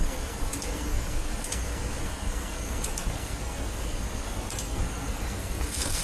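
Crochet hook and cotton yarn being worked by hand: faint, irregular light clicks about once a second, with a brief rustle about six seconds in, over a steady low hum.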